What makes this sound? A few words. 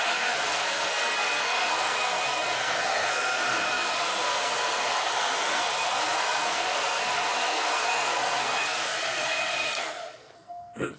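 hair dryer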